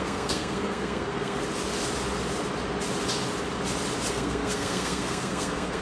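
Steady room noise: an even fan-like hiss with a low hum underneath, and a few faint ticks.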